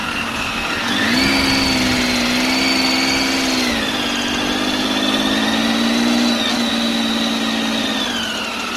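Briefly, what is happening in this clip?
Motorcycle engine heard from the rider's seat while riding slowly in town traffic.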